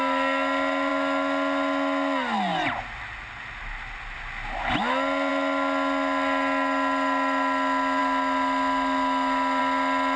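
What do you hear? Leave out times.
Model airplane's motor and propeller whining at a steady high pitch.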